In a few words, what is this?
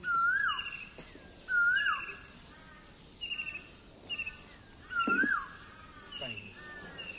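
bird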